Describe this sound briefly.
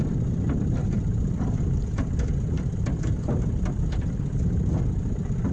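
Small splashes and light irregular clicks of lake water slapping against the side of an aluminum jon boat, over a steady low rumble.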